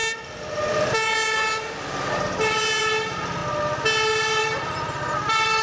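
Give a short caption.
Fire engines' two-tone sirens sounding, alternating between a high and a low note, over the rumble of the tanker trucks' engines.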